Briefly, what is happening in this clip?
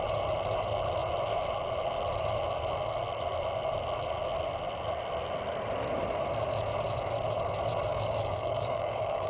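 Steady wind buffeting on the microphone and road noise from a bicycle riding on pavement.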